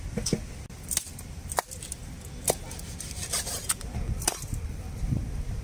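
Large knife cutting through the thick body of a big billfish, with a run of sharp, uneven knocks and scrapes as the blade goes through the flesh and strikes the wooden chopping block beneath.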